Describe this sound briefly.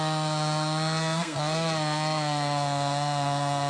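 New West 628 two-stroke chainsaw with a 24-inch bar running at high revs while cutting into the base of a thick sengon trunk.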